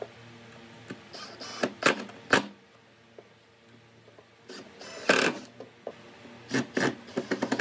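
Cordless driver running in short bursts of a second or less as it drives screws through a pine table pedestal into its base, with three runs of bursts and pauses between them. A faint low steady hum lies underneath.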